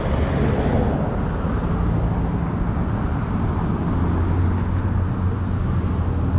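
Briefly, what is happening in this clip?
Steady street traffic noise.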